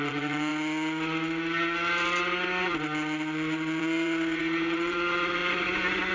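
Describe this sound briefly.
Suzuki RG150 two-stroke single-cylinder race bike engine at high revs, heard from on board at speed. Its note sinks and climbs smoothly through the corners, with sudden jumps in pitch as gears are changed, over a steady rush of wind.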